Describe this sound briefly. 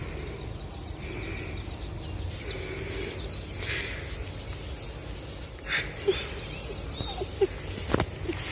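Outdoor rural ambience.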